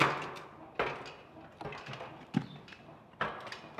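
Sharp knocks and clatters, about one a second, from PVC drain pipe fittings being handled and set down on a concrete floor.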